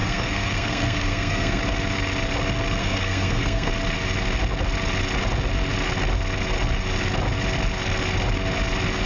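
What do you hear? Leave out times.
Outboard motor running at speed on a small boat.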